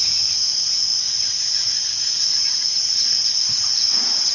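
Steady high-pitched insect chorus, an even unbroken trill, with a few faint short chirps over it in the second half.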